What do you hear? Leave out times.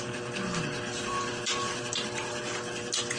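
Pineapple chunks being chewed: scattered sharp, wet mouth clicks and smacks, about seven of them, over a steady low electrical hum.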